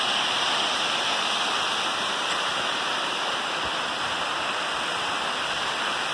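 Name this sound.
waterfall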